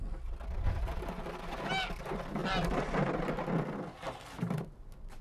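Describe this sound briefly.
Goose honking.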